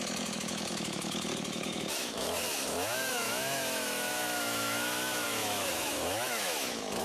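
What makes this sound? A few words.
chainsaw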